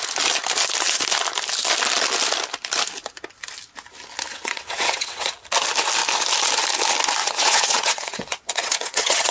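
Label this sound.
plastic packet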